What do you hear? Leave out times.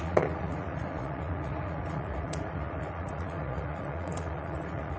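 Steady low hum in the room.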